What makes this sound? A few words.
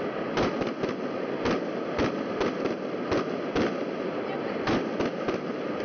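fireworks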